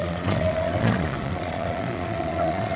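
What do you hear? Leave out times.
A motor running steadily close by, a slightly wavering whine over a low rumble.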